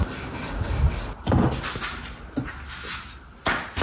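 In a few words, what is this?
power tool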